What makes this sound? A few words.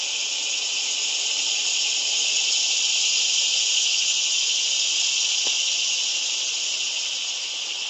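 insects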